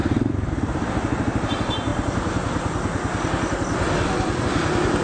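Single-cylinder 150 cc motorcycle engine running steadily under way, its firing pulses even, getting slightly louder about four seconds in.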